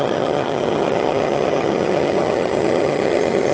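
1/14-scale radio-controlled model trucks and construction machines running: a steady mechanical drone, with a higher hiss joining about three and a half seconds in.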